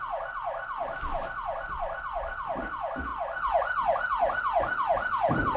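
Home security system alarm siren going off, a rapid repeating falling wail of about four whoops a second, set off by someone entering the house while it is armed. A few low thumps sound under it midway and near the end.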